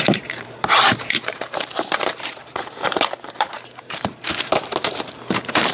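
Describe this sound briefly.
Hands handling cardboard trading-card boxes and foil card packs: irregular scraping, crinkling and tapping of cardboard and foil on a tabletop.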